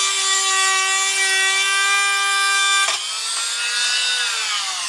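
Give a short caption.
Rotary tool with a small cutoff disc spinning up to a high whine and cutting through a steel dowel nail, its pitch shifting under the load of the cut.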